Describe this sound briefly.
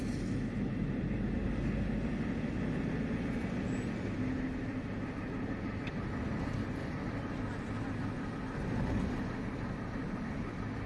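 Car engine and road noise heard from inside the moving car, a steady rumble.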